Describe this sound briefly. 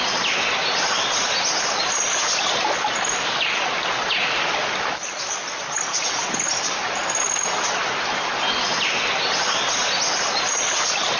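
Nature ambience of birds chirping over a steady rush of flowing water.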